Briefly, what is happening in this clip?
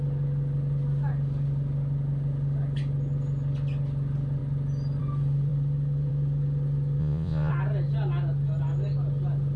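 Bus diesel engine idling with a steady low drone while the bus stands still.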